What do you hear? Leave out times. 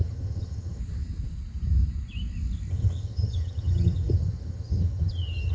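Small capacitor-powered electric motor and propeller of a free-flight model plane whining.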